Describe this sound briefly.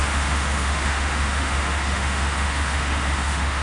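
Powder coating booth equipment running: a deep steady hum under a continuous rush of air from the booth's extraction fan and the spray gun's compressed air.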